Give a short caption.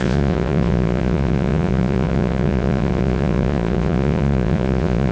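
Scania N250UD bus's five-cylinder diesel idling steadily, heard inside the passenger saloon as a constant low hum.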